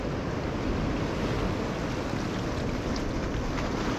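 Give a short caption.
Strong wind blowing across the microphone over the rush of waves washing on the shore: a steady, heavy noise without any pitch.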